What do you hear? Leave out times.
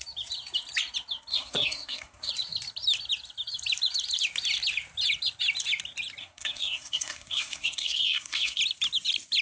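A brood of young chicks peeping without pause, many high-pitched cheeps overlapping.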